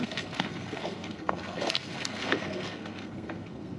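Hooked barracuda thrashing at the surface beside the boat: a run of short, sharp splashes over steady wind and water noise, loudest a little after halfway through.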